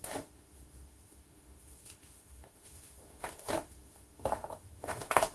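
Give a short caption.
A pressed baking soda ball being crushed and crumbled between the fingers.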